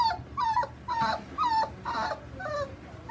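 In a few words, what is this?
puppy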